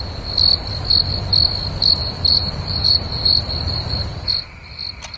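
Crickets chirping in a steady rhythm, about two chirps a second, over a low rumble that drops away near the end.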